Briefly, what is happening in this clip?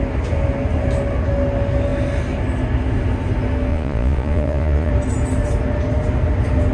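CRH high-speed train carriage heard from inside while running at speed.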